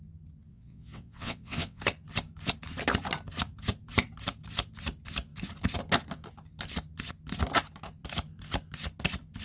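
A deck of tarot cards being shuffled by hand in an overhand shuffle. It starts about half a second in as a quick, uneven run of card clicks and slaps, several a second, that keeps going to the end.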